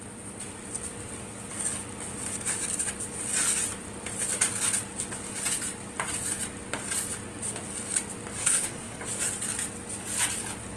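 A plastic dough scraper scraping and tapping against a plate in irregular short strokes.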